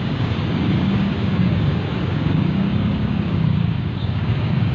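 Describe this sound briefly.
Steady wind noise buffeting the microphone while riding a motor scooter slowly through congested traffic, with the low running of scooter engines all around.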